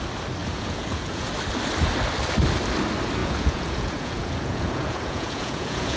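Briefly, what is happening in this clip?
Ocean surf washing against shore rocks.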